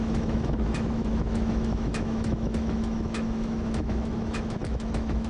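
Bass boat running fast across choppy water: a steady outboard engine hum under rushing water and wind, with short sharp knocks a few times a second.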